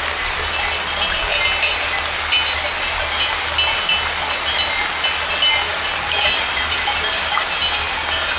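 Bells on grazing sheep clinking faintly and irregularly, with light rain pattering.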